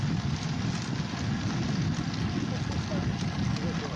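Wind rumbling on the microphone of a camera on a moving bicycle, a steady low, fluttering noise, with road noise from riding over rough asphalt.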